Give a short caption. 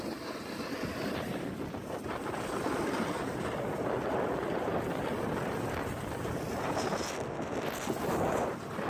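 Wind rushing over the microphone of a camera carried fast down a ski slope: a loud, steady rushing noise that swells and dips slightly.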